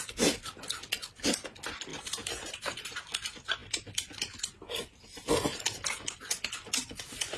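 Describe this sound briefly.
Close-miked eating: noodles slurped off chopsticks and apple flesh bitten and chewed, an irregular run of wet slurps, crunches and mouth smacks.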